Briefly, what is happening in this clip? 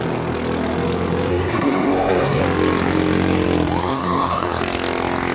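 Engines of small racing boats with 6.5-horsepower ketinting long-tail motors running at full throttle as the boats speed past.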